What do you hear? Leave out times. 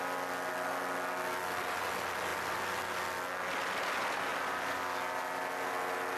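Paramotor engine and propeller running at low throttle with a fast pulse.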